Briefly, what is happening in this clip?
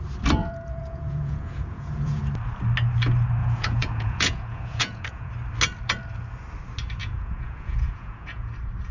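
Scattered metallic clicks and clinks of a front brake caliper, its bracket and hand tools being handled and fitted at a car's wheel hub, over a low rumble that swells now and then.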